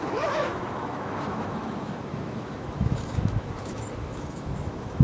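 Zipper on a fabric sewing-notions bag being drawn open, then light metallic clinks and taps as metal tools in its tray are handled.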